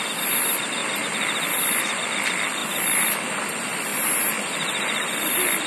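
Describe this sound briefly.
A chorus of singing insects.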